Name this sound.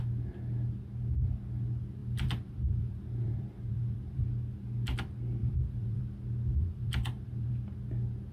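keyboard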